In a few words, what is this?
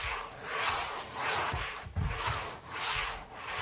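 sanding board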